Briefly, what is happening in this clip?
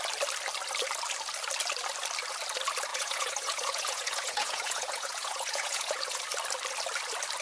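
Water trickling steadily, like a small stream, a continuous hiss full of tiny clicks.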